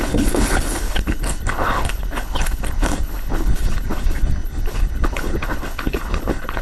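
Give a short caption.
Close-miked chewing and crunching of a hard gluten-free pizza crust, a dense run of irregular crackles and clicks. The crunch is loud because the crust is a bit too hard.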